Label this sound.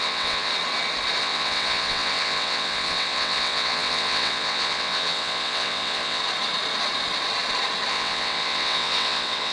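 magnetic drill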